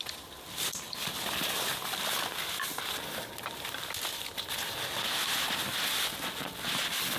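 Scattered rustles and soft crackles of dry leaf litter shifting under boots as gear is handled at a backpack, with a louder flurry of rustling near the end.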